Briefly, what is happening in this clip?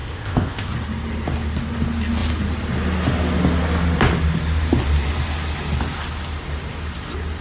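Spatula stirring thick banana bread batter in a plastic bowl.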